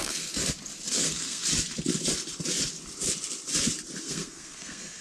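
A series of soft rustles and scuffs, about two a second, that die away about four seconds in.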